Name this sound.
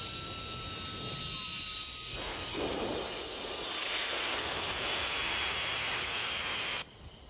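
zipline trolley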